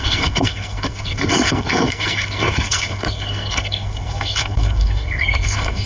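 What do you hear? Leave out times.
Wooden blocks being handled and set down on a board.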